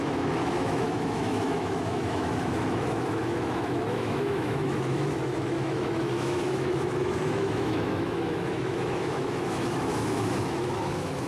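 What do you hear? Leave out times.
A pack of dirt-track modified race cars running at racing speed, their V8 engines overlapping in a steady, loud drone. The engine pitches waver up and down as the cars accelerate and lift around the oval.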